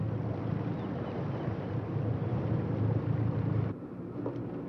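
A fishing dragger underway: its engine running steadily with water and wind rushing past along the hull. About four seconds in this cuts off suddenly to a quieter, steady engine hum below deck with a single light clink.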